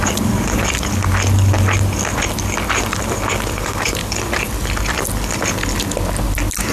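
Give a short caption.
Close-miked chewing of a nori-wrapped sushi roll: a steady run of short mouth clicks and small crunches as the roll is bitten and chewed.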